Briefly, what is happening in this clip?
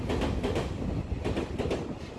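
A Taiwan Railway EMU3000 twelve-car electric multiple unit pulling out past the platform.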